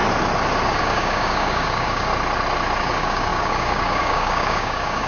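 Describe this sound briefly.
Diesel engines of fire apparatus running as a fire engine pulls out of the firehouse bay and drives past, with short air-brake hisses. A steady high tone is heard for the first part.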